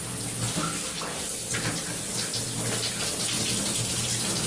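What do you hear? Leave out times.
A person showering: the shower spray runs steadily, hissing and splattering as the water breaks on the body and the shower floor.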